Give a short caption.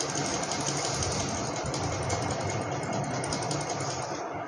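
A small machine running steadily with a fast, even rattle.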